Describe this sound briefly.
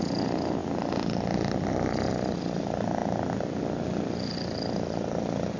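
Sleeping kittens purring, a continuous, very loud purr close to the microphone.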